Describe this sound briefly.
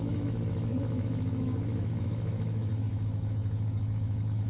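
Demolition-derby car's engine running, heard from inside the stripped cabin.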